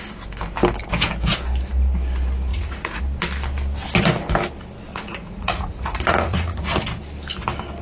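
Hands handling an old book's paper pages: scattered small clicks, taps and paper rustles as a poke tool works at the binding and is laid down on the wooden table, and a pair of scissors is picked up.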